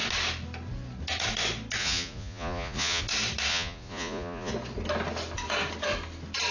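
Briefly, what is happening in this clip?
Hammer tapping a thin wooden wedge into a spoke tenon through a wooden wagon wheel's felloe.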